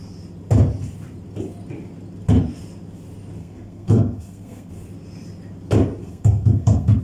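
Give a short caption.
Hands slapping and patting soft bread dough on a silicone mat on a countertop. A few single dull slaps come first.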